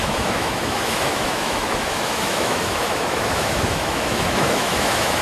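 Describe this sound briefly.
Wind and rushing sea water around a racing yacht under sail, with wind buffeting the microphone.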